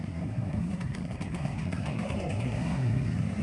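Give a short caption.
Quad ATV engines running and revving as the quads churn through shallow water and broken pond ice, with water splashing.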